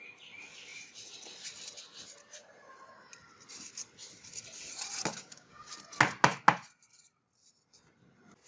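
Paper rustling and scratching against a polystyrene foam block as a paper template is pressed and smoothed onto it, then three sharp knocks in quick succession about six seconds in.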